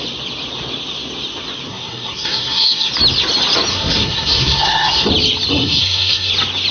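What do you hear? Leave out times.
A crowd of newly hatched chicks peeping: many short, high calls overlapping in a continuous chorus, with a few dull knocks.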